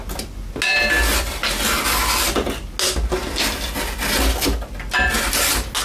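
A freshly sharpened folding knife slicing through cardboard in several quick rasping strokes. The edge cuts with ease.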